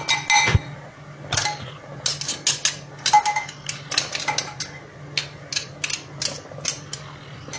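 A spoon clinking and scraping against a glass food-processor bowl while chopped onions are scooped out: irregular sharp taps, some ringing briefly, over a faint steady low hum.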